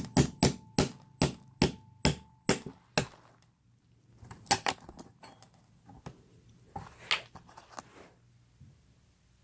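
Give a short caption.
Hammer tapping a thin steel paint scraper wedged under a BGA chip on a computer motherboard, prying the chip off.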